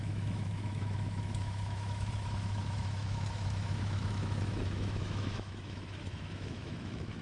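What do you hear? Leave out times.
Piper L-4's four-cylinder Continental engine and propeller running steadily with a low hum.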